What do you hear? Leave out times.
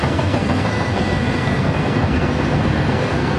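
Double-stack intermodal well cars rolling past at speed, their steel wheels running steadily on the rails.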